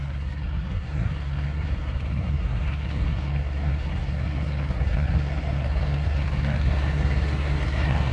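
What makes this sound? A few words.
tractor engine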